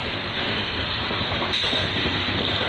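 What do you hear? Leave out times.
Loaded coal hopper cars rolling past on steel wheels: a steady rumble of wheels on rail.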